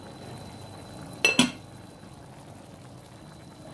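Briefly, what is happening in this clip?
Beef spareribs stew simmering steadily in a pot.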